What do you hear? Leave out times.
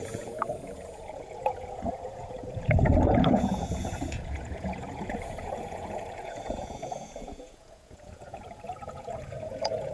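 Scuba diver's exhaled breaths bubbling out of the regulator underwater.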